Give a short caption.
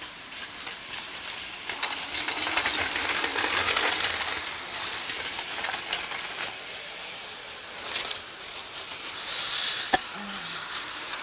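Battery-powered plastic toy trains running on plastic track: a steady whirring rattle of small motors and wheels.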